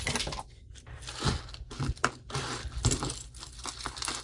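Jewelry and its packaging being handled: irregular crinkling and rustling with light clicks and taps.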